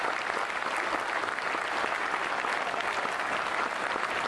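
A crowd applauding with steady, dense clapping.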